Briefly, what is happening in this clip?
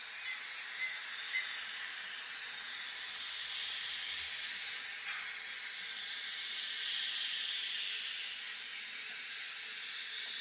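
Sound decoder of an N scale model Union Pacific GTEL gas-turbine locomotive No. 26 playing its turbine sound through a tiny speaker.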